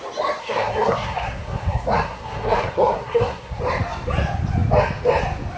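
Dogs barking again and again, about three barks a second.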